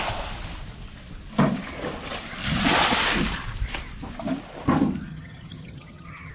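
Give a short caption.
Water being bailed out of a pit by hand with a tin scoop: irregular splashes and sloshes as each scoopful is thrown out.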